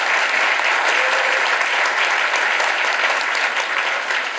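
Audience applauding, a dense, steady clapping from many people that thins slightly near the end.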